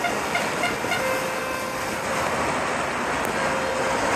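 Steady, dense din of distant New Year's fireworks and firecrackers going off all over the city, blended into one continuous roar, with horns sounding on and off and a short run of beeps near the start.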